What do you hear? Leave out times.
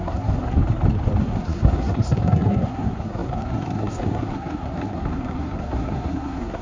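Diesel engine of a wheeled front-loader tractor running steadily at low speed, carrying a load over rough, rutted ground, with several low thumps along the way.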